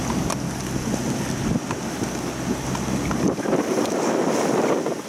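Wind buffeting the microphone and water rushing past a sailing yacht's hull in a strong incoming tidal current. A steady low hum runs underneath and drops away about three seconds in, leaving a rougher wash of wind and water.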